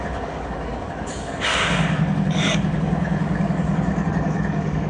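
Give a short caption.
Idling CSX diesel locomotive with a steady engine rumble.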